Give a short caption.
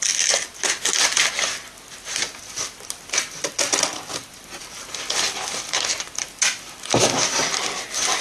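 Magazine paper crinkling and rustling as it is handled and cut, in irregular bursts of crackles.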